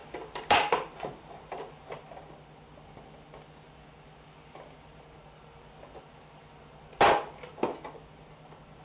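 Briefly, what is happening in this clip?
Hammer blows driving fasteners into the plywood of a rabbit nesting box.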